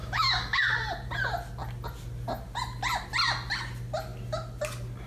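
27-day-old Entlebucher Mountain Dog puppies whining and squeaking in a string of short, high-pitched cries, each swooping up or down in pitch.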